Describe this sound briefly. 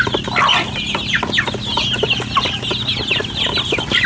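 A flock of chicks and young chickens peeping and calling without a break, a dense high chatter, with many quick clicks of beaks pecking grain from a plastic feed dish.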